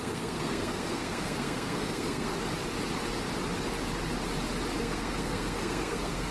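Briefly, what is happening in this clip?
Forest stream running over rocks: a steady rush of flowing water.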